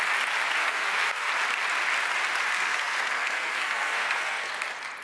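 Large audience clapping, a dense steady round of applause that fades away near the end.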